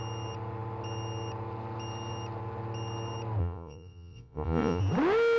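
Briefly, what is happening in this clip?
Brushless motors of a twin jet-drive RC boat whining at a steady low pitch.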